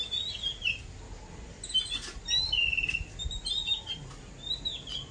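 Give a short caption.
A group of babblers calling.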